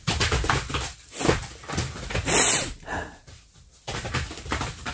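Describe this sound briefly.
Two dogs scuffling at play on a plastic tarp floor.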